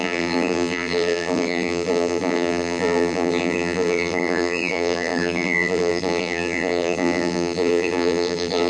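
Recorded jungle ambience: a dense, steady chorus of chirring insects with repeated short bird chirps over it.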